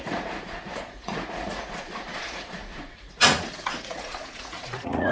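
Plastic jugs and bottles knocking and clattering on a table while elephant milk formula is mixed and stirred, with one sharp louder knock about three seconds in.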